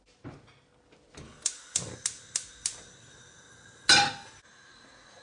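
Kitchen cookware handled: five sharp clicks about a third of a second apart, then one loud metallic clank that rings briefly.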